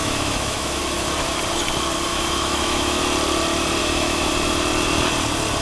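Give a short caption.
Suzuki DR single-cylinder four-stroke motorcycle engine running under way, heard from the bike itself.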